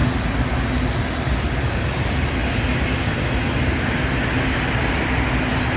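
Passenger train passing, a steady rumble of wheels on the rails with a low hum that fades near the end.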